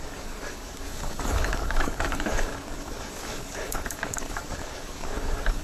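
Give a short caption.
Mountain bike ridden over a rough dirt forest track.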